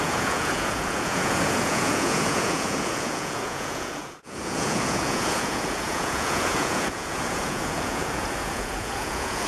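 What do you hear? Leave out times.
Sea surf breaking and washing on the shore, with wind buffeting the microphone, a steady loud rush.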